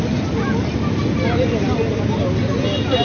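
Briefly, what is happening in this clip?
Children's voices calling and chattering in the background of a busy playground, over a steady low rumble.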